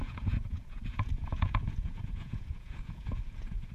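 Low wind rumble on the microphone with irregular clicks and knocks as a baitcasting reel and rod are handled.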